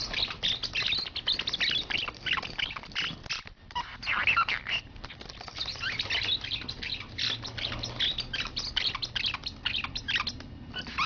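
Small green pet parrot chattering in a near-unbroken stream of rapid, high-pitched chirps and squawks, with brief lulls about three and a half seconds in and near the end.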